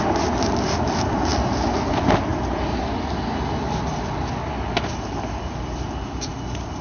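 A car going by on the street, loudest at the start and slowly fading away. A sharp click about two and a half seconds in, and a fainter one later.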